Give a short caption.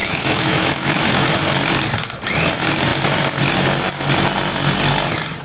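Electric push-top mini chopper (hachoir) chopping fresh parsley.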